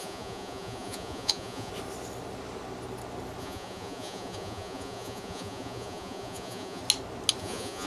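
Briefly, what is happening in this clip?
Tip of a whittling knife making small, fine cuts in a wooden carving.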